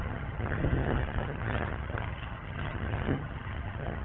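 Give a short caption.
Wind rumbling on the microphone in the open air by the sea.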